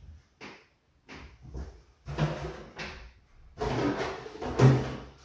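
Irregular bursts of rustling and handling noise from paper towels being crumpled and things being moved about on and under the table. The bursts are short at first and run longer and louder in the second half.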